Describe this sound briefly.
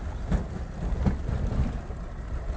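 Inside a car driving a rough, unpaved mountain road: a steady low rumble of engine and tyres that swells and eases, with occasional knocks and jolts from the bumps.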